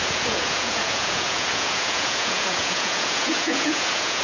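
A steady, even rushing noise with no rhythm, like running water or wind, with a few short, louder blips about three and a half seconds in.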